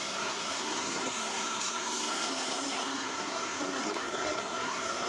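Small benchtop mini wood lathe running with a steady motor whine while a turning chisel cuts the spinning wooden blank, a continuous shaving of wood.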